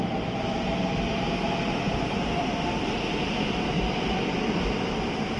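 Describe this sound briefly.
JR West 521 series electric multiple unit pulling away.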